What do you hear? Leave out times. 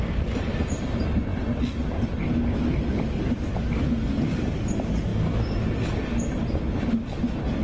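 Deutsche Bahn Intercity passenger coaches rolling past, the wheels clattering over the rail joints with a steady low rumble, with short high squeals from the wheels scattered throughout.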